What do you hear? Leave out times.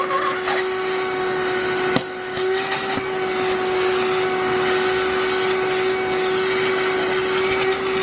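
Shop-Vac wet/dry vacuum running with a steady motor whine over a rushing hiss as its hose sucks dirt and debris off a concrete floor.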